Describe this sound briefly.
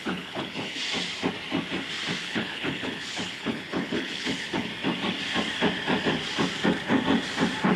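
LNER N7 0-6-2 tank steam locomotive starting away with a freight train.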